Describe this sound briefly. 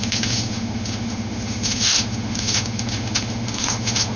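Dry, papery onion skin crackling and tearing as it is peeled off with a kitchen knife, in irregular scrapes and rustles.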